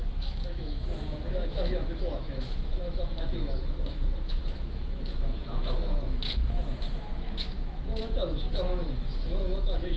岐頭遊客中心, Baisha Township - Small pier
Small village, Traffic Sound, Small pier, Visitor Center